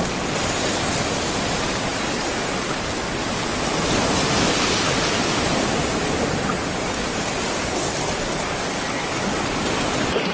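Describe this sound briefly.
Sea water washing over a rocky shore, a steady rushing wash with some wind on the microphone.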